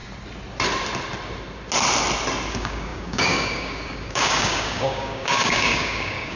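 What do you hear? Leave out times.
Badminton rackets striking a shuttlecock in a doubles rally.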